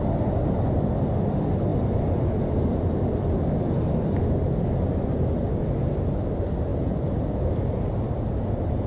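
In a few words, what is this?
motorcycle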